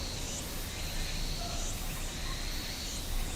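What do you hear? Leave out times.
Insects calling.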